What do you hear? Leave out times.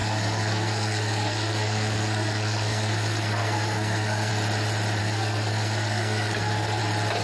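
Truck-mounted borewell drilling rig's diesel engine running steadily, a deep, even drone.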